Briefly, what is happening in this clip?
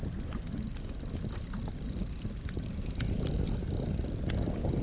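Wind rumbling on the microphone: a steady low roar that rises and falls, with a few light knocks.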